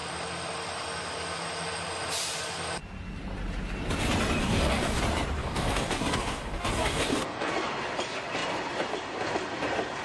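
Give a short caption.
Indian Railways diesel-hauled train.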